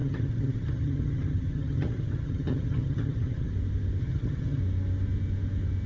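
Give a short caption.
Caterpillar 320D L hydraulic excavator's diesel engine running steadily with a low hum while the machine digs.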